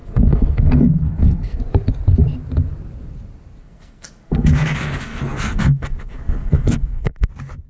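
Handling noise from a camera being moved and set down: knocks, clicks and low rumbles, then about a second and a half of rubbing against the microphone about halfway through, and a few sharp clicks near the end.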